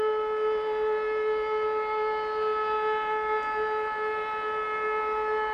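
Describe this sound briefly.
Several E57 electromechanical motor sirens sounding the German all-clear (Entwarnung) signal: one steady, unbroken tone held at a constant pitch, not rising and falling. Sirens at slightly different pitches overlap.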